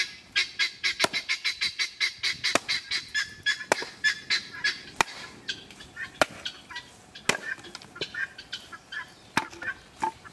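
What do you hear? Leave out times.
An axe chopping and splitting firewood logs.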